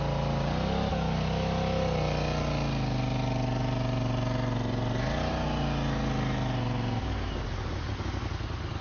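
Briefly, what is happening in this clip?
Off-road vehicle engine running under steady throttle at speed, its note dipping and rising again several times as the throttle eases and reopens.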